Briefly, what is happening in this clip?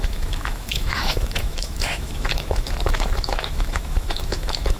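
Mouth sounds of a person chewing a soft glutinous rice cake (nuomici) filled with milk-tea cream and tapioca pearls.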